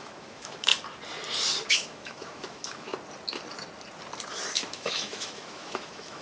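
People biting into and chewing crispy fried chicken drumsticks: irregular crunching crackles and wet chewing, with the sharpest crunches about a second and one and a half seconds in.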